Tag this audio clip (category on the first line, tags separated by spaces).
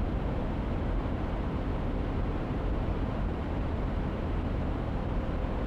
Sound effects > Other mechanisms, engines, machines
airflow household machine foley humming fan home hum